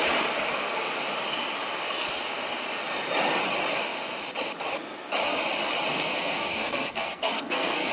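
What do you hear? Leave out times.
Jet airliner engines running at high power: a steady, broad rushing noise that swells and fades.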